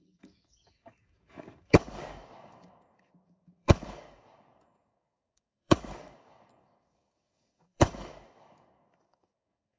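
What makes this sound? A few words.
pistol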